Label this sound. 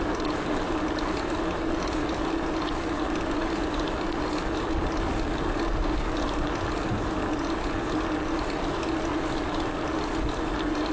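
bicycle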